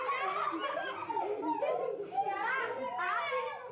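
Several children talking over one another and laughing, high-pitched voices crowding together.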